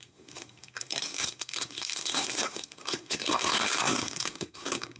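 Plastic wrapper of a 2022 Bowman baseball card pack crinkling as gloved hands tear it open. It is loudest about three and a half to four seconds in.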